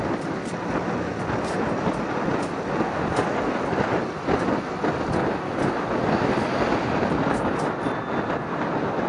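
Wind buffeting a motorcycle-mounted action camera's microphone while riding, a steady loud rush of wind and road noise with the motorcycle's engine mixed in, and scattered faint ticks.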